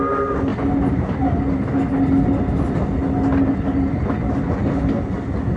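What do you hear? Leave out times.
Steam-hauled heritage train running, heard from an open carriage window, its coach wheels clicking steadily over the rail joints.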